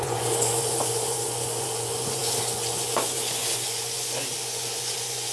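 Sliced pork steak sizzling as the pieces are slid off a cutting board into a hot cast iron skillet, the hiss swelling as the meat lands. A light click about half a second in and a sharp knock about two and a half seconds in. A steady low hum runs underneath.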